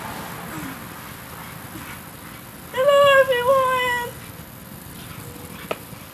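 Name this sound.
animal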